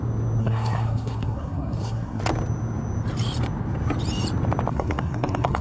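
Axial Trail Honcho electric RC rock crawler climbing over rocks: a steady low hum under scattered sharp clicks, then in the last second or so a rapid rattling of about a dozen ticks a second.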